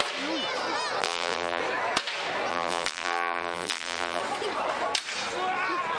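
Sharp clacks of sword blows striking shields and blades in a staged knight fight, about seven hits at irregular intervals, over the chatter of a crowd.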